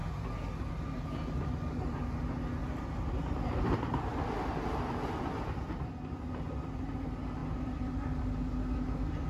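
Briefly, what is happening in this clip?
Interior running noise of an Alstom NS-16 rubber-tyred metro train travelling between stations: a continuous rumble of the tyres and running gear.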